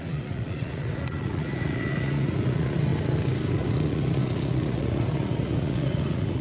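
A steady low engine hum, like a motor running nearby, growing slightly louder about two seconds in.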